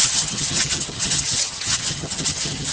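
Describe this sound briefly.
Footsteps crunching and rustling through a thick layer of dry fallen leaves.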